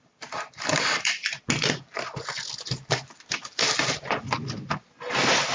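Packaging on a sealed box of hockey cards being handled and torn open: irregular crinkling and ripping, with one longer tear near the end.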